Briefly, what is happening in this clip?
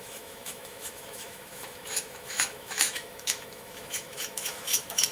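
Small metal clicks and scrapes of a flat-blade screwdriver prying the spring and seat out of an Interpump S284 pressure-washer safety relief valve's brass body.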